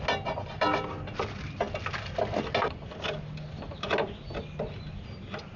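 Hand work on a corn planter's row unit while a knocked-off scraper is refitted: a series of irregular sharp metal clicks and clanks, a few of them ringing briefly.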